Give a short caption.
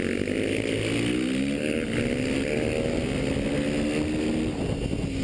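KTM supermoto motorcycle engine heard onboard while lapping a track, revving up through the gears and dropping back over and over, its pitch rising and falling with each acceleration and braking for corners.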